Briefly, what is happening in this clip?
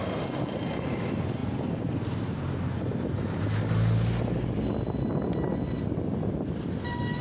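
Street traffic heard from a moving bicycle: motorcycle and car engines running close by over a steady rush of wind on the microphone.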